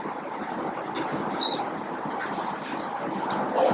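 Felt-tip marker writing capital letters on paper: faint short scratches of the tip, with a brief squeak a little before two seconds in and one louder stroke near the end, over a steady low hiss.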